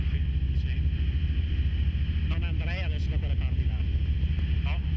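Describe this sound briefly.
Engine and propeller of an Alisport Yuma ultralight in flight, heard from inside the open-framed cockpit as a loud, steady drone with no change in pitch.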